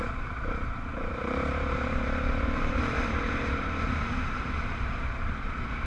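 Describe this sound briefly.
Dirt bike engine running steadily on a rough trail, its note shifting briefly with the throttle several times, with occasional knocks and rattles from the bike over the bumps.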